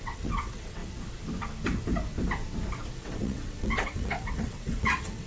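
Dry-erase marker squeaking and ticking faintly on a whiteboard in short, irregular strokes as words are written.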